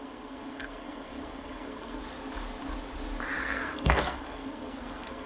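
Small metal airgun parts being handled and fitted back together: a light click near the start, a brief rub, then a knock about three and a half seconds in, over a faint steady hum.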